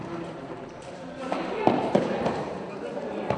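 Indistinct voices talking in the background, broken by a few sharp knocks: two close together about two seconds in and one more near the end.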